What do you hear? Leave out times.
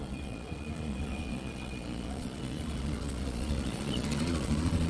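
Milk boiling in an aluminium kadai over a gas burner: a steady low bubbling and burner rumble that slowly grows louder.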